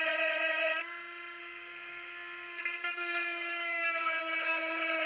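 A 12-volt electric chain sharpener running with a steady whine as its grinding wheel grinds the cutter teeth of a saw chain. The grinding drops away about a second in as the wheel leaves the tooth, and comes back about three seconds in as it bites into the next one.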